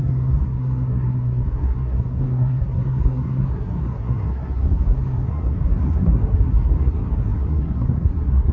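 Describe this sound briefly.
Maserati GranTurismo's V8 engine running at a light cruise, its note slowly sinking as the car eases off.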